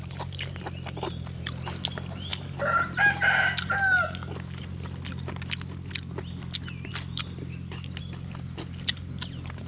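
A rooster crows once, about two and a half seconds in, for about a second and a half. Throughout, there are close, wet chewing and mouth clicks from someone eating raw beef with fresh greens, over a steady low hum.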